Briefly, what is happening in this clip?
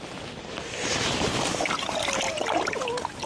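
Water splashing and handling noises at the water's edge, with a few short squeaky glides, as a freshly caught bream is dealt with.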